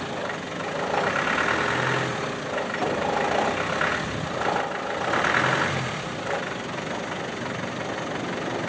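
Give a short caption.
Land Rover Defender 110's 200Tdi four-cylinder turbodiesel engine running as the vehicle is driven on a gravel road.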